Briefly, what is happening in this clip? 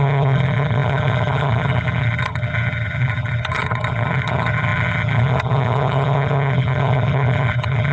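Honda CBR929RR's inline-four engine pulling at speed on track, its pitch slowly rising and falling with throttle and gear changes.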